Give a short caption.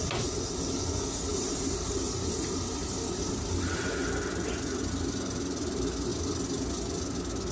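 Western diamondback rattlesnake rattling in a steady, continuous buzz, the defensive warning of a disturbed rattlesnake.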